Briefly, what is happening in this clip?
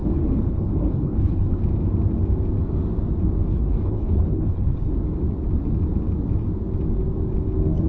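Mercedes-AMG C43's twin-turbo V6 with the AMG performance exhaust, heard from inside the cabin: a steady low drone while cruising.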